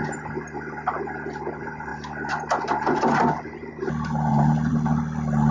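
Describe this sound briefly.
Backhoe loader working.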